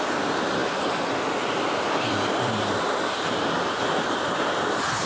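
Dyson hair dryer blowing steadily, a continuous even rush of air running hot.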